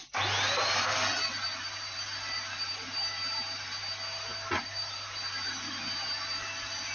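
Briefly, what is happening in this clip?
Cordless stick vacuum cleaner switching on.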